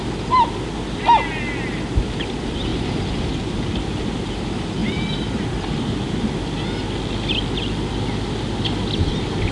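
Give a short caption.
Egyptian geese giving short calls.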